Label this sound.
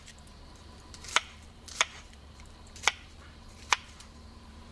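frying onions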